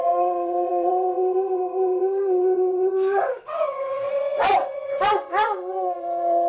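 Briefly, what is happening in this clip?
A Doberman howling in long held notes while a man howls along with it, the two voices holding different pitches at the same time.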